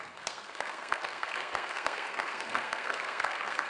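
Audience applauding: many people clapping together, swelling over the first second and then holding steady.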